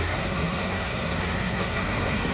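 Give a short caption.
Diesel engine of a JCB backhoe loader running steadily.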